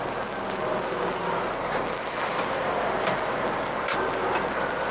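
Cab noise of a Scania R450 truck: the engine running steadily under a hiss of road and tyre noise while it slows toward a roundabout, with a few sharp clicks near the start and around three and four seconds in.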